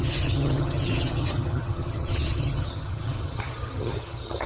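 Dried leaves being crumbled and dropped into a pot of soup: a soft rustling for about the first second and a half, then fainter, with a few light ticks near the end.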